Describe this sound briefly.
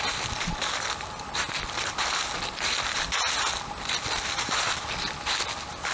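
Footsteps walking through a thick layer of dry fallen leaves, a steady run of short rustles at walking pace.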